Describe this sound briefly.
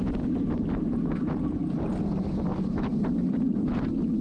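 Wind buffeting the microphone of a rider on a fast-moving amusement ride: a loud, steady, deep rush with frequent rattling knocks from the ride.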